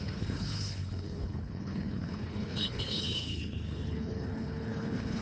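Motorcycle engines of a passing group ride, a steady low rumble. A brief high tone sounds about two and a half seconds in.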